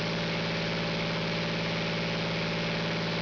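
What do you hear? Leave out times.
2009 Cummins ISB6.7 inline-six turbodiesel engine running steadily at a constant speed, with no revving or change.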